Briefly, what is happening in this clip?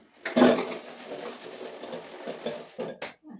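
Hand scrubbing of a wet, soapy stainless-steel gas stove top with a scrubber pad: a continuous scratchy rubbing on sheet metal.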